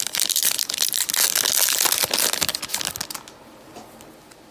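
A Panini Prizm trading-card pack wrapper being torn open and crinkled in the hand: a dense, crackly rustle lasting about three seconds, loudest in the middle.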